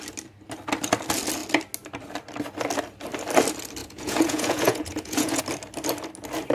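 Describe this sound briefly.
Loose slate pencils clattering and clicking against each other as a hand stirs through a cardboard box full of them.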